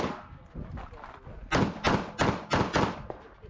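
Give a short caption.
Rapid pistol fire from a competitor's Limited-division handgun.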